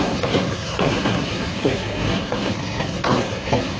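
Spoon stirring a thick chicken and potato pie filling in a stainless steel pot, scraping and knocking irregularly against the pot, over a low sizzle from the cooking filling.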